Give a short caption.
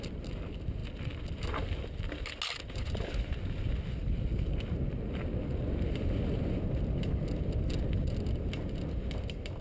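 Mountain bike riding down a dirt singletrack: a low rumble of knobby tyres on dry dirt that swells and eases with the terrain.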